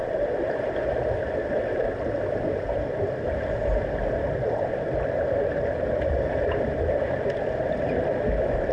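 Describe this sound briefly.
Underwater swimming-pool ambience heard through a submerged camera housing: a steady, muffled hum and hiss with faint clicks and a few low thumps.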